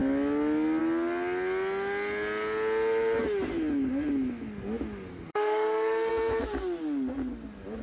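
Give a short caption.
Kawasaki ZX-10R's inline-four with a Carbox F632 carbon exhaust making a full-throttle dynamometer pull.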